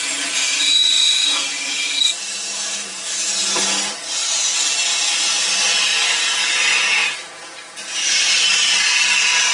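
Wood being turned on a small electric lathe: a cutting tool scraping the spinning wood in a continuous rasping hiss, which eases off briefly about three-quarters of the way through and then picks up again.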